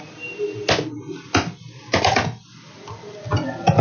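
Computer keyboard being typed on: irregular single keystrokes, then a quick run of several clicks a little after two seconds in and another run near the end.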